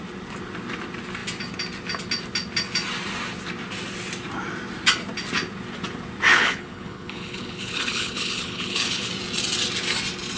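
Vinyl upholstery being cut and worked onto a metal glovebox panel: scattered light clicks and scrapes, two sharper knocks about five and six and a half seconds in, then a rubbing hiss near the end, over a low steady hum.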